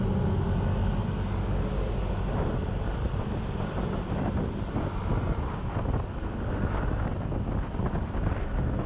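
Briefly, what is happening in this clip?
Riding along at speed: a heavy steady rumble of wind on the microphone mixed with a vehicle engine, most likely a motorcycle.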